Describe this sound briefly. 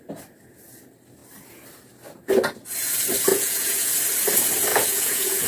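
Handling and cleaning noises at a bathroom washbasin: scattered knocks and clatters of plastic bottles and items on the counter.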